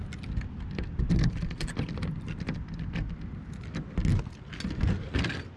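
A ring of keys jangling and a key worked in a metal door's lever-handle lock: a run of sharp clicks with two louder clunks about one and four seconds in, then the door pulled open near the end. A steady low rumble runs underneath.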